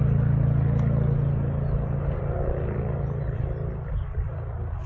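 A motor vehicle's engine hums steadily, fading away over the first three or four seconds.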